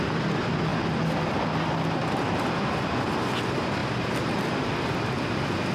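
Steady outdoor background noise with a faint, constant low hum, like a distant engine or traffic; no calls from the monkeys.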